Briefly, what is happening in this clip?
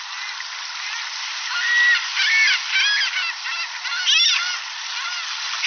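Lakeshore waterbirds, ring-billed gulls and Canada geese, calling in loud bouts of quick repeated notes.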